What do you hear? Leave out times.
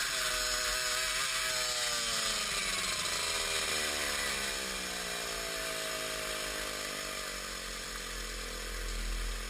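Go-kart engine running at high revs.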